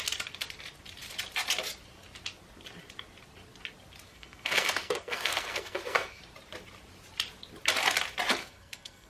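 Plastic snack wrappers crinkling in three short rustling spells as the packaging is handled and the bagged snacks in the box are rummaged through.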